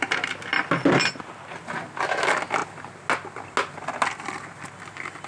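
Clear plastic parts box being handled: a string of sharp clicks and short rustling rattles of plastic and small loose components.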